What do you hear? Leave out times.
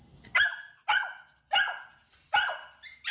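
Dog barking.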